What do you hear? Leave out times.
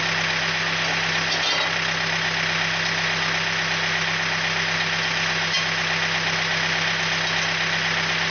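John Deere 110 TLB tractor loader backhoe's diesel engine running at a steady idle, warming up before an oil change.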